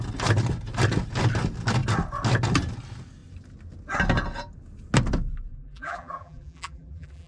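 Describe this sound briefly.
A dog barking repeatedly in short bursts.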